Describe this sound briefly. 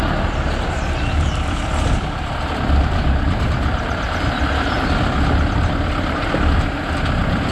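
Safari vehicle's engine running steadily as it drives along a forest track, with road noise.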